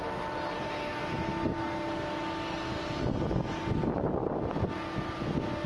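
Steady shipboard machinery hum with a steady whine on top. From about three seconds in, wind buffets the microphone.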